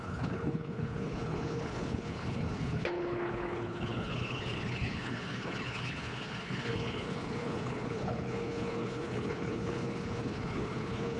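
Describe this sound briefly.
Volvo EW160C wheeled material handler's diesel engine running under load as the upper structure swings and the boom and grapple move, with a steady hydraulic whine that comes and goes.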